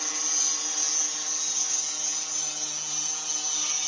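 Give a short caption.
An electric power tool working wood. Its motor hum is steady, with a rasping cutting or sanding noise over it that comes and goes as the tool bites and eases off.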